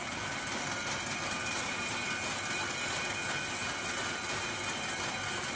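Rubber deflashing machine running: a steady, loud mechanical noise with a faint high whine held in it.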